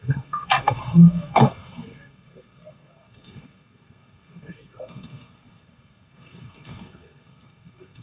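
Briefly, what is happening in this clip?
Computer mouse clicking.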